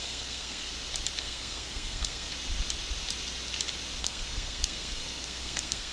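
Computer mouse clicking now and then, about a dozen light, irregular clicks over a steady faint hiss.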